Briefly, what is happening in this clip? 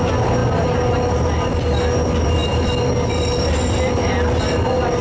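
Tram running along street track, heard from inside the cab: a steady rumble of wheels on rail with a steady whine and faint, intermittent high wheel squeal.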